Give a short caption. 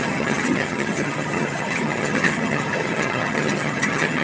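Narrow-gauge train running along the track: the small diesel locomotive's engine running steadily, with the wheels clicking over the rail joints now and then.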